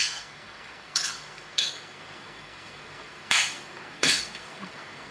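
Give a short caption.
Ceramic plates and spoons clinking on a dining table as bowls of food are set down and served.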